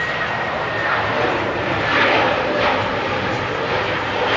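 Boeing 737-800's two CFM56-7B jet engines at takeoff thrust as the airliner rolls and lifts off: steady jet engine noise, with a thin high fan whine that fades out about a second in and a few louder swells after.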